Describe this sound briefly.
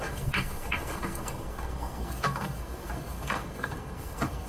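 Irregular small clicks and taps of plastic and metal parts being handled and fitted inside a small piston air compressor's cylinder during reassembly, with a few sharper knocks.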